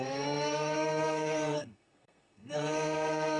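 The creature's long, deep yell, one drawn-out 'aaah' held at a steady pitch for about two seconds and dropping away at the end. After a short silence the same yell starts again.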